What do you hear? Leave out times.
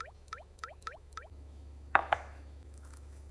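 Liquid dripping from a glass dropper.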